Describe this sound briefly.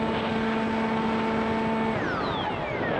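Onboard sound of a foam RC plane in flight: a steady rush of wind on the microphone.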